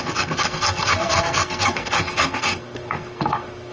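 A carrot being grated on a stainless steel box grater: quick, even rasping strokes, about five a second, that stop a little over halfway through, followed by two sharp knocks.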